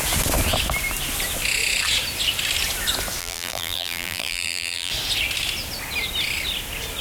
Stereo recording in a farm on iPhone SE with Zoom iQ5 and HandyRec. App.